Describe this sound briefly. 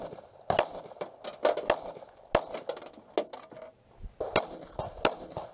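Semi-automatic pistol firing a course of fire: about thirty sharp shots, mostly in quick pairs, with short pauses between strings.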